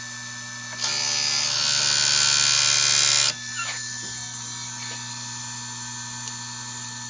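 Electric chainsaw sharpener's motor running with a steady hum. About a second in, its grinding wheel is brought down onto a chain tooth and grinds with a loud, harsh noise for about two and a half seconds, then lifts off, leaving the motor humming.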